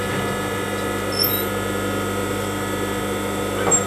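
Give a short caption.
Post-bed sewing machine stitching leather.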